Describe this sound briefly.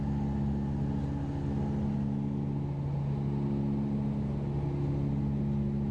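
Cabin drone of a Tecnam P2006T's two Rotax 912 four-cylinder engines and propellers in steady cruise.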